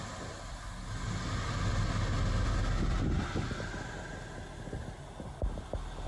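A 2013 Chevrolet Tahoe's engine idling, heard as a low, steady rumble inside the cabin. There is some rubbing noise about three seconds in and two sharp knocks near the end.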